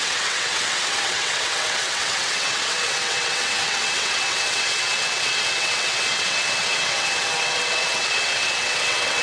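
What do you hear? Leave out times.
O-gauge three-rail model trains running on metal track.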